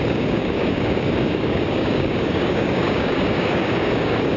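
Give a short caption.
Loud, steady rush of airflow over the wing-mounted camera's microphone on an Airborne XT Tundra weight-shift trike in flight, blended with the drone of its engine and pusher propeller.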